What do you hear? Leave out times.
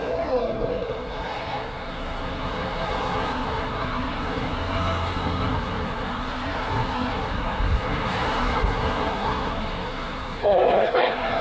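Steam train running with a steady rumble, the whistle of NZR Ab-class steam locomotive Ab608 sounding several tones at once.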